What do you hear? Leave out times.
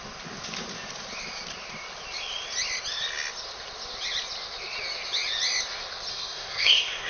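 Duck pond ambience: white domestic ducks calling, amid frequent short chirps from small birds.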